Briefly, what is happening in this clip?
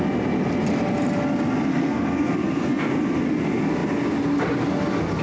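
Forge-shop machinery running steadily: a loud, even drone with a faint hum on top, broken by a few light metallic clicks and clinks from rods being handled.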